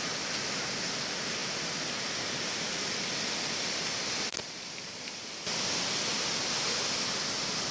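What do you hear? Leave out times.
Ocean surf breaking and washing around a beached boat hull, a steady rush of noise.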